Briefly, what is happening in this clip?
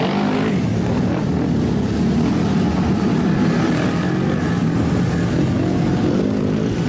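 Engines of ATVs and big lifted mud trucks running loudly and steadily.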